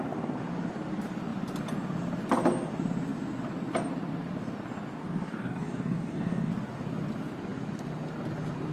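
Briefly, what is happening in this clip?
Steady low rumble of running machinery, with a few scattered knocks and clicks.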